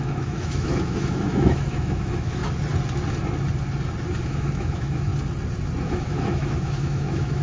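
Meat sizzling and spitting over flaring flames on a tabletop yakiniku grill, over a steady low hum. A single clack of metal tongs comes a little after a second in.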